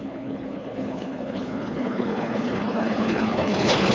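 Truck engine and road noise growing louder as the truck draws up and slows to stop, the engine note dropping slightly. A short hiss comes near the end.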